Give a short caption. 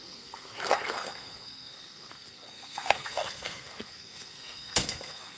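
Rubber boots wading through a shallow muddy stream: several splashy steps in the water.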